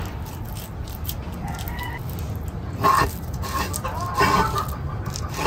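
Domestic chickens clucking in short bursts, about three seconds in, again a second and a half later and once more near the end.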